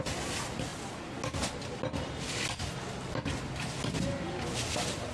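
Butcher's knife chopping goat meat against a wooden chopping block. There are about nine sharp knocks, roughly two-thirds of a second apart, with two in quick succession a little past the middle.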